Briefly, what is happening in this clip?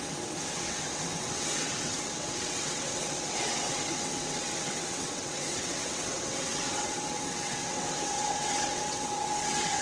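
Palm oil screw press running as it squeezes oil from palm fruit pulp: a steady mechanical drone and hiss with a constant high whine over it.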